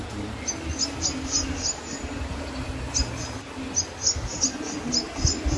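A small bird calling: runs of short, high chirps at about three or four a second, one brief bout and then a longer one starting about three seconds in.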